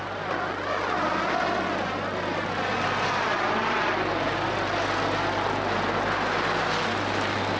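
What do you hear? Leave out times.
Street traffic noise.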